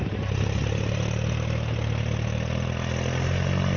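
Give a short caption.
Diesel tractor engine working under a full trolley load, its note rising and falling with the throttle.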